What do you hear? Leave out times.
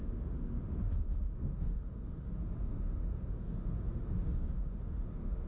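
Steady low rumble of a car driving, with road and engine noise heard from inside the cabin, and a few faint clicks here and there.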